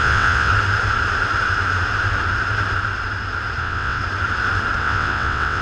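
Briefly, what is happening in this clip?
Motorcycle riding along a road.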